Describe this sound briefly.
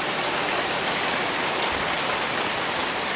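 Hard rain falling on the water of a swimming pool.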